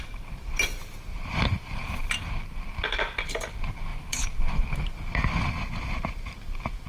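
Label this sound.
metal lathe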